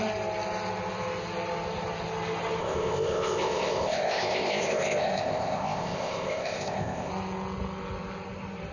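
Engines of several vintage Alfa Romeo race cars running past through a corner, their pitch sliding down as each goes by. The sound swells about four seconds in and fades near the end.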